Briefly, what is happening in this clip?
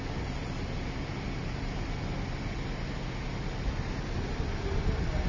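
MAN TGS 33.440 truck's diesel engine idling steadily.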